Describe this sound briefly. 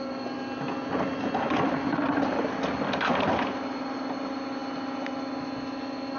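Battery-electric Manco rear-load garbage truck working a bin stop.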